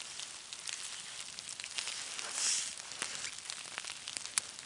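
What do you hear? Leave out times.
Wood campfire crackling.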